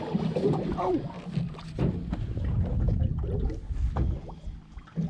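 Low rumble of wind and water around a small fishing boat, with a few light knocks on the boat.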